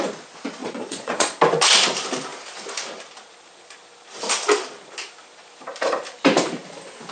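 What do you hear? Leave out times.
Blue point Siamese kitten meowing several times in short, loud cries while it hunts a fly.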